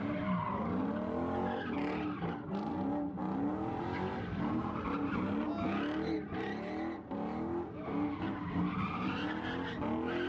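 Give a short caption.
Ford Mustang doing donuts.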